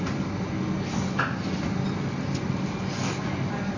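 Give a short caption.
Restaurant room tone.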